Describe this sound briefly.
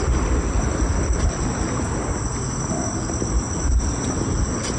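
Night insects, crickets or similar, chirring in a steady high-pitched chorus.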